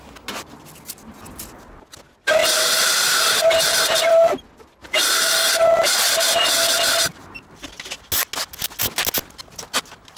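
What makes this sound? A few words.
power cutter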